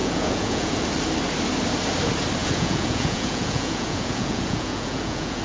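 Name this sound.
ambient noise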